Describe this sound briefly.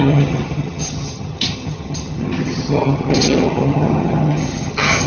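A few sharp clinks and knocks of small hard objects, with faint voices under a steady low hum.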